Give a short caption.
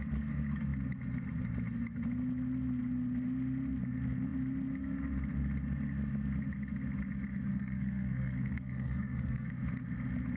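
Hobby stock race car's engine running hard under racing load, heard loud from inside the cockpit, its revs rising and falling through the corners of a dirt oval.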